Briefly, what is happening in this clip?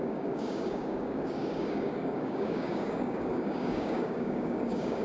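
Moscow Metro train arriving at an underground platform.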